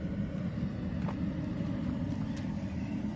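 Steady low mechanical rumble of a running machine, even and unbroken, with a couple of faint clicks.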